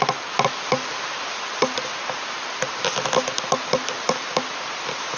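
A run of irregular sharp clicks and taps, about fifteen over four and a half seconds, some in quick pairs, over a faint steady hiss.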